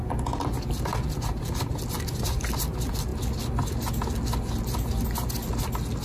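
Precision screwdriver turning a small screw into a laptop's bottom case: faint scratchy ticks throughout, with a few sharper clicks about a second in.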